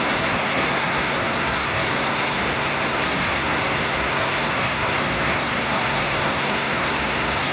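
Steady rush of river water flowing over a stony bed: an even, unbroken noise.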